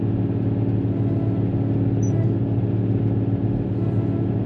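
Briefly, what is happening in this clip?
Caterpillar motor grader's diesel engine running at a steady pace while grading, heard from inside the cab as an even, unchanging drone.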